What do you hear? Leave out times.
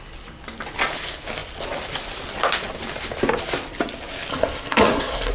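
Plastic packaging crinkling and rustling, with scattered light knocks, as a computer power supply is taken out of its wrapping.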